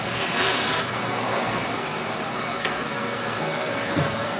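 Small CNC lathe running with its spindle and chuck turning, a steady machine noise. A brief hiss comes less than a second in, a faint steady whine joins about halfway through, and there is a small knock about four seconds in.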